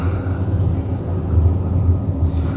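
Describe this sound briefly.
Steady low rumble inside a moving cable-car gondola cabin.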